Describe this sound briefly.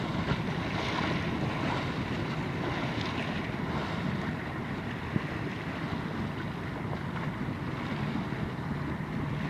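Wind on the microphone over choppy open water, with waves lapping and splashing now and then. A steady low hum runs underneath.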